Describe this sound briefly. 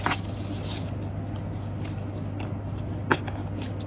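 Soft rustling and scraping of a fabric ribbon being pulled loose and a cardboard box lid being lifted, a few scattered short handling sounds.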